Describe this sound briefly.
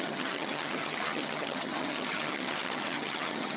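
Sea water lapping and splashing, with wind on the microphone.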